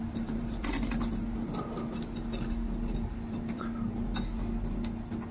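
Metal fork prodding and scraping through the crisp grilled top of corned beef hash in a glass baking dish: scattered faint clicks and ticks. A faint steady hum sits underneath.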